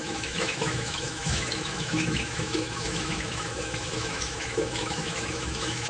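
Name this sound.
hand slaps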